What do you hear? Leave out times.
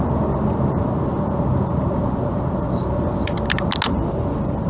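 Steady low road and engine noise heard from inside a car cabin at highway speed.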